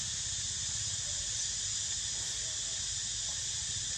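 Steady outdoor background: an even high hiss over a fluttering low rumble, with no distinct event standing out.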